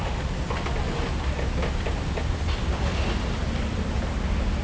碧雲寺竹林生態池, Hsiao Liouciou Island - In bamboo
In bamboo
Zoom H2n MS +XY